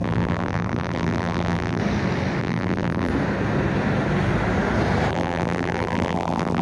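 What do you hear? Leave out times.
Street traffic going past: a steady rush of road noise.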